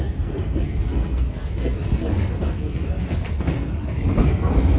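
R46 subway train running on the track, heard from inside the car: a loud low rumble with wheels clattering over the rails, growing louder near the end.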